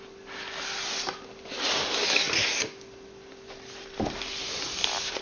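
Cardboard box being opened and handled: two stretches of rustling and scraping, then a light knock about four seconds in, followed by fainter rubbing.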